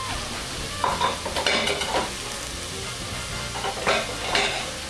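Chicken and vegetables sizzling in butter in a stainless pot on the stove, a steady frying hiss, with a few short clatters of kitchen utensils or dishes.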